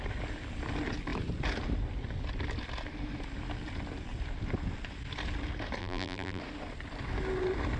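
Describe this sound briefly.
Mountain bike riding down a rocky dirt trail: tyres on dirt and the bike rattling over the bumps, under a steady rumble of wind on the microphone.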